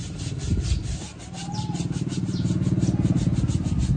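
Wet sponge scrubbing the rubber sidewall of a tractor's front tyre in quick, repeated back-and-forth strokes, washing grime out before paint goes on. A low hum builds underneath from about halfway.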